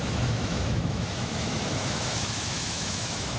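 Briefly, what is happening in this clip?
Storm waves crashing and breaking on a rocky shore in a gale, the surf a continuous loud rush, with strong wind buffeting the microphone.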